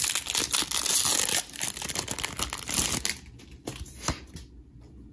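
Foil Pokémon booster pack being torn open and crinkled, dense for about two seconds, then lighter crinkling with a few sharp clicks.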